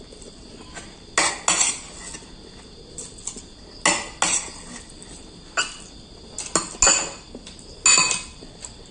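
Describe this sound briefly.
Metal spoon clinking and scraping against ceramic bowls while eating, in short sharp strikes.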